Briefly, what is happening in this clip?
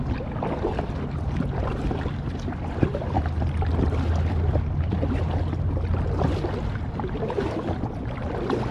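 Double-bladed kayak paddle dipping and pulling through the water in steady alternating strokes, each stroke a splash and swish. Wind rumbles on the microphone underneath.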